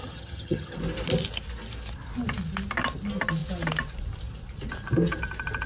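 A passion fruit being squeezed open by hand over a ceramic bowl, its shell and pulp giving a run of irregular clicks and crackles. The loudest is a sharp click about a second in.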